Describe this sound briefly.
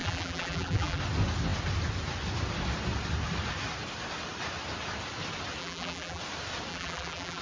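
Heavy rain with hail pelting down in a windy thunderstorm.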